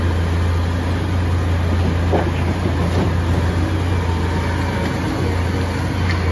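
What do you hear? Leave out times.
Bobcat T595 compact track loader's 74 hp Doosan diesel engine running steadily as the machine drives on its rubber tracks.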